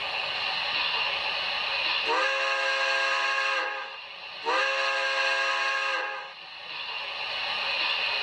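Proto-Sound 3.0 sound system of an MTH O scale Heavy Pacific model steam locomotive blowing its chime steam whistle twice, each blast about a second and a half long, over a steady hiss of steam.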